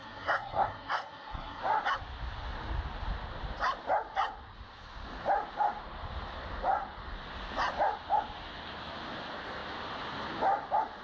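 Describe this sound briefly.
Two dogs, a German Shepherd and a small curly-coated dog, barking.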